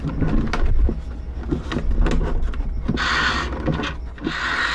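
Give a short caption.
Clicks and knocks of plastic parts being handled.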